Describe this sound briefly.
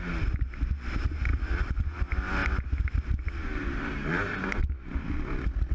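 Onboard sound of a motocross bike's engine racing hard, revving up and falling back again and again through corners and straights. A heavy low rumble of wind on the microphone and frequent jolts from the bumpy track run underneath.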